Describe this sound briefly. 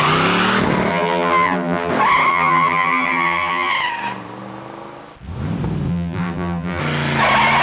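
A car's tyres squealing in a skid while its engine revs and pitches up and down.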